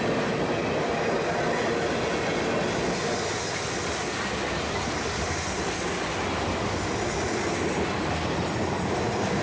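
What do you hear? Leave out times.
Freight cars rolling past close by, a steady loud rumble and clatter of steel wheels on rail.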